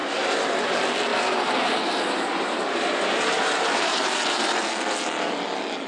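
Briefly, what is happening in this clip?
NASCAR K&N Pro Series stock cars' V8 engines running at racing speed on a short oval. The engine note rises and falls in repeated swells as the cars go around the track.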